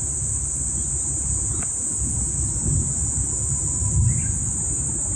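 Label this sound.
insects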